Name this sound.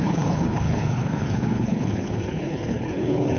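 vehicle engine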